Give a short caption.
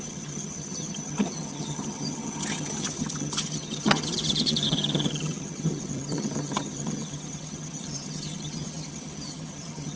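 A small snook being played and reeled in beside a plastic kayak: water sloshing and splashing as the fish thrashes at the surface.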